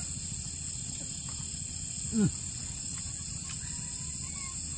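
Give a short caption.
Steady, high-pitched chorus of night insects in tropical forest.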